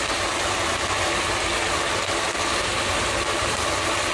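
Steady low hiss of green beans simmering in oil and a little water in a stainless steel pot, with a few faint ticks.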